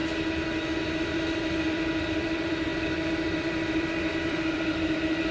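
Steady hum of commercial kitchen machinery, fans and motors running, with one steady droning tone over a constant rushing noise.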